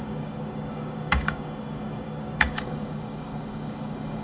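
Computer keyboard keystrokes: two pairs of quick clicks about a second and a half apart, over a steady low hum. A faint high whine stops just after the second pair.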